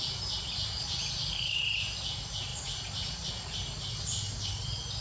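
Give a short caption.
Steady trilling insect chorus.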